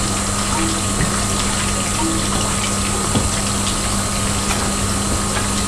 Sasino, summerhouse at Malinowa Road, yard - lazy fountain
lazy trickle of the fountain and a buzzing pump supplying the flow at the neighboring house.